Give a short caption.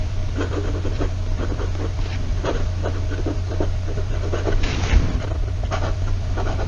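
Fountain pen nib ground to an architect italic scratching across notebook paper in short, irregular writing strokes, over a steady low hum.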